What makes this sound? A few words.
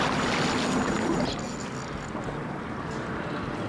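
fish splash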